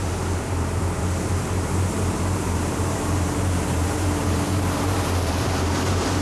Maribor, Trg Leona Stuklja - cleaning machine
a loud and deep humming cleaning machine at work on the Leona Stuklja square.
(PCM D-50 internal mics)
Maribor, Slovenia, July 2012